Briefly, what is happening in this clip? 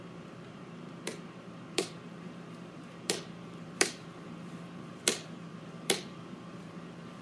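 A hollow plastic wiffle ball struck again and again by a plastic paddle: about nine sharp taps. The gaps alternate short and long, as the hits alternate low and high.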